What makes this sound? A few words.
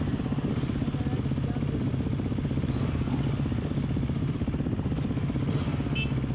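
dirt bike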